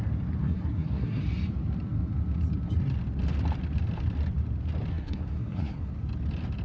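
Steady low rumble of a car driving along a road, heard from inside the cabin: engine and tyre noise.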